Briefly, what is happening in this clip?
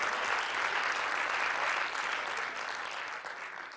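Audience applause.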